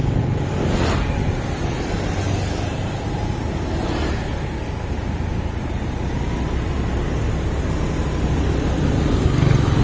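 Motorbike engine running at riding speed with road noise and wind buffeting the microphone, among surrounding scooter traffic; the wind noise grows louder near the end.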